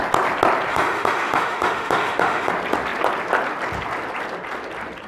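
Audience applause with one person clapping loudly and evenly close to the microphone, about three claps a second, for the first three and a half seconds. The applause then dies away near the end.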